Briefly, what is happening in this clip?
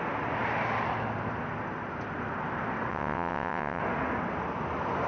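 Road traffic passing.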